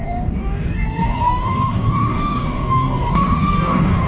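Police siren in a slow wail, its pitch rising for about two and a half seconds and then falling, heard from inside a car over a heavy low rumble of engine and road.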